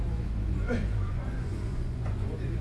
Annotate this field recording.
Brussels, Place Jules Dillens, Primus Automatic Laundry Wash, World Listening Day 2011.